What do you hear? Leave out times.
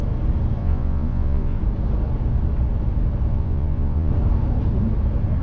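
Steady low rumble inside a Singapore MRT train car as the train pulls slowly out of the station.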